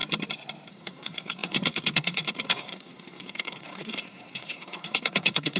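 Paintbrush dabbing paint onto canvas: faint quick taps, about ten a second, in short runs of a second or so with pauses between.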